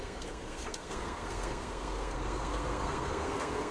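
Semi-truck diesel engine heard from inside the cab as the truck rolls away, a steady low rumble with a slowly rising engine note in the second half as it picks up speed.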